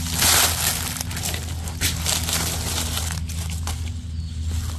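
Dry leaf litter rustling and crackling in short irregular bursts as someone moves through it and handles it, over a steady low hum.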